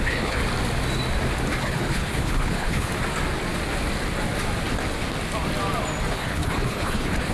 Zhongzheng St., Luodong Township - walking in the Market
Rainy Day, Walking in the traditional market, Zoom H4n+ Soundman OKM II
Yilan County, Taiwan, 7 November 2013